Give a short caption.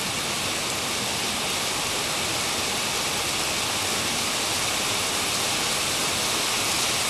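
Steady rain falling on a flooded court, standing water and foliage.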